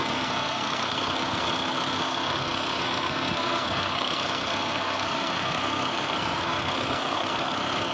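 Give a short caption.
Volkswagen Passat 2.0 diesel engine idling steadily, heard close at the engine bay with the accessory belt and pulleys turning, after its timing belt, water pump, V-belt and tensioner have been replaced.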